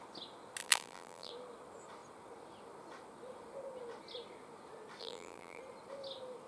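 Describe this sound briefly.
Three shots from an ASG Schofield 6-inch CO2 air pellet revolver.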